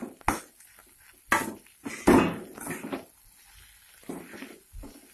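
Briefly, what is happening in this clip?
Metal spatula scraping and knocking against a wok while stirring fried rice, in irregular strokes.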